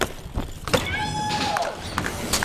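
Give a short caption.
BMX bike riding on concrete skatepark ramps: scattered knocks and clicks from the bike.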